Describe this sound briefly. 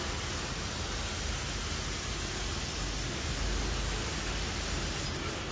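CNC laser cutter cutting 2 mm steel sheet: a steady hiss from the cutting head's assist-gas jet over a low machine hum, with a couple of brief sharper hisses.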